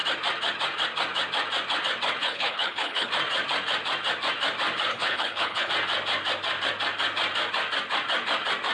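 Toka fodder-cutting machine running and chopping green fodder, its flywheel-mounted blades striking in a fast, even rhythm of several chops a second.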